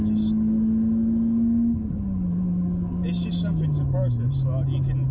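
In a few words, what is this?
car engine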